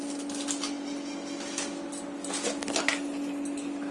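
A steady low hum, with a few faint clicks and rustles about two and a half to three seconds in.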